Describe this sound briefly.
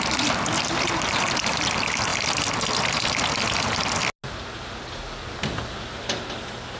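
Water gushing steadily from a drainage pipe and splashing into a foam-covered basin, with much crackling.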